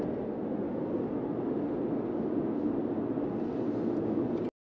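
Steady road and engine noise heard inside a moving car's cabin, breaking off for a moment near the end.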